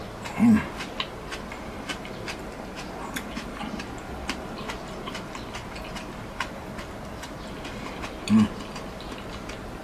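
A person eating: a stream of small irregular clicks and smacks from chewing and chopsticks, with two brief, louder low throat sounds, about a second in and again about two seconds before the end.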